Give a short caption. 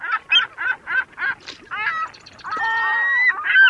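A flock of birds calling, many short calls overlapping in a dense chorus.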